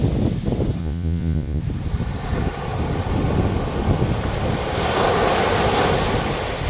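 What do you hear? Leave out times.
Small waves breaking and washing up a sandy beach.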